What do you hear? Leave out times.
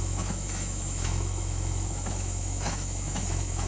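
JCB 3DX backhoe loader's diesel engine running steadily while the backhoe digs out trees, with scattered short knocks.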